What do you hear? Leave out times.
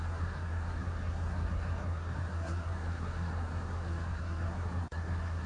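Heavy diesel machinery running steadily with a constant low drone.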